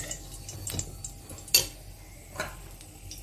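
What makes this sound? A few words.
spatula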